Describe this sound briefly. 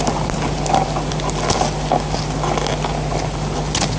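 Land hermit crabs moving their claws and shells close up: scattered creaks, scrapes and small clicks of shell against shell.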